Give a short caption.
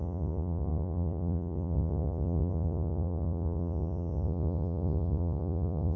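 Steady, muffled low underwater rumble, even in level throughout with no distinct events.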